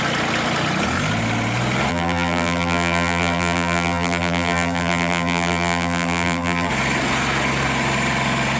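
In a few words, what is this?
tractor engine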